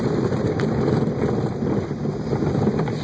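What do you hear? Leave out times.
Car engine and tyre noise heard from inside the cabin while driving on a narrow road, a dense rumble with wind noise on the microphone.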